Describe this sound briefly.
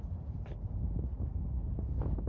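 Wind buffeting the microphone: a loud, steady low rumble, with a few faint short ticks scattered through it.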